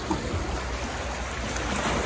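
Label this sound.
sea waves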